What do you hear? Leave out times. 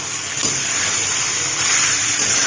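Chana masala frying with a steady sizzle in a metal kadhai while a spatula stirs and scrapes through it, with a couple of sharp clicks of the spatula against the pan.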